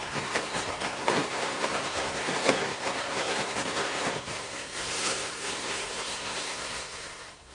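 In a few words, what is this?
plastic bag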